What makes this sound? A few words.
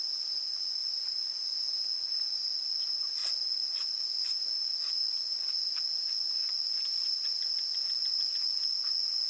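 insects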